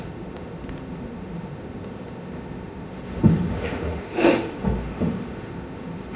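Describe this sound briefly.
Side cutters snipping small 3D-printed resin parts off their supports, mixed with the light clicks of the parts being handled and set down on a cutting mat. The sharp snaps come irregularly.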